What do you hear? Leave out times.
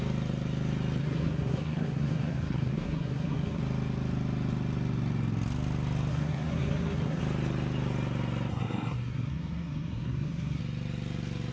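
Craftsman GT5000 riding lawn tractor's engine running steadily under way.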